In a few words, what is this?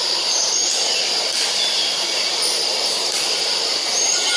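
insects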